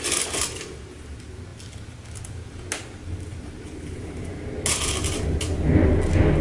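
Handling noise of webbing and a plastic ladder-lock slider being folded and pinned by hand: soft rustles near the start and again about five seconds in, with a single small click about three seconds in.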